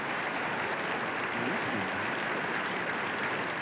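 Audience applauding: clapping starts suddenly and holds steady, easing slightly near the end.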